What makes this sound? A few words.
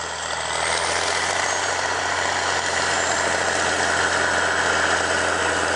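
tractor engine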